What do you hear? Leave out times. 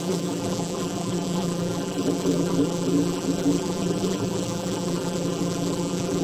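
Small engine running steadily at one even pitch, with no change in speed.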